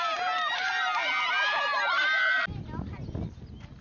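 A group of young girls on a softball team bench cheering together, many high-pitched voices at once. It cuts off abruptly about two and a half seconds in, leaving a low rumbling noise with faint voices.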